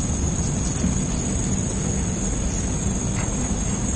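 Insects, such as crickets, keeping up a steady high-pitched drone, with a low rumble underneath.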